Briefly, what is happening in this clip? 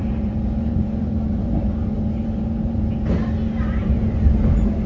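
Interior noise of a Kawasaki Heavy Industries C151 metro train braking to a stop at a station.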